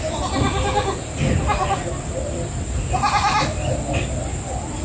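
A goat bleating several times, with short wavering calls; the loudest and longest comes about three seconds in.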